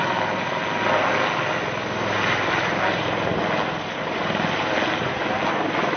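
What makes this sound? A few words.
helicopter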